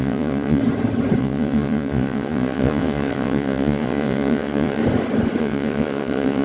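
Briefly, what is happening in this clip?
Steady running noise of a passenger train's wheels on the rails, heard from inside the moving carriage by the window.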